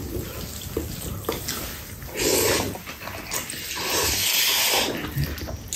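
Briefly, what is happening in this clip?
Two people eating noodles: quiet chewing and light clicks of chopsticks against the bowls, with a few slurps of noodles.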